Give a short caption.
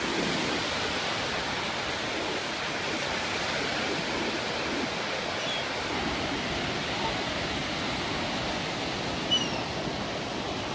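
Ocean surf breaking and washing up onto a sandy beach.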